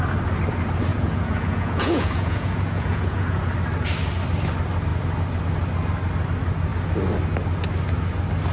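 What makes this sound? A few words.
compression strap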